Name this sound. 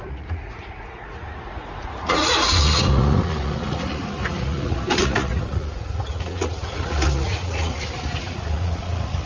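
forklift engine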